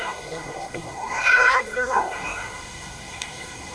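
A single high, wavering cry about one and a half seconds in, rising and then falling in pitch, over a low background murmur.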